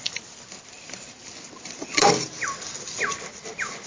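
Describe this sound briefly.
Filleting knife cutting along the bones of a snapper on a plastic cutting board: faint scattered cutting noises.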